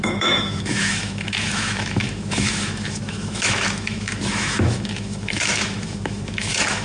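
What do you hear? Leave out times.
Gloved hands mixing dried fruit into a crumbly flour, suet and sugar mix in a plastic mixing bowl: irregular rustling and scraping, with a few knocks against the bowl.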